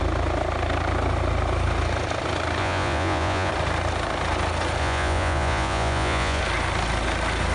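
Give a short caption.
Airbus Helicopters H135 twin-turbine helicopter landing.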